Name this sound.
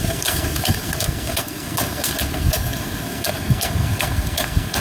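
pestle pounding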